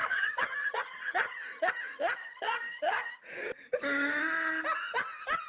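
A person laughing loudly. It opens with a drawn-out cackle, then runs into a series of short falling "ha" bursts, about two to three a second, and stretches out again near the end.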